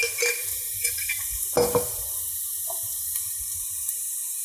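Onion mixture sizzling steadily in hot oil in a pan, with a metal utensil clinking against the pan: two strikes near the start and two more about two seconds in.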